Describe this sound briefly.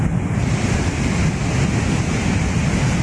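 Steady, loud rushing of a muddy flash-flood torrent.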